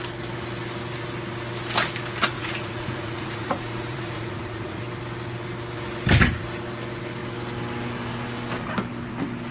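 Steady electrical hum of lab equipment with a few light clicks of handling. About six seconds in, a wooden overhead cabinet door shuts with a single thump, the loudest sound.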